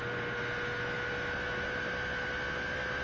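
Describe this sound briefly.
Yamaha YZF-R6 race bike's inline-four engine pulling hard at high revs, its pitch rising slowly.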